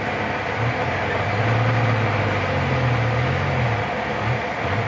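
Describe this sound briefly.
Komatsu PC120-5 hydraulic excavator's diesel engine running steadily while it digs and swings its bucket.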